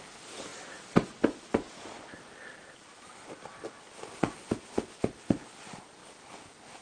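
Light pats of a baby's hands on a fabric couch cushion: three a little after the start, then a run of five around the middle.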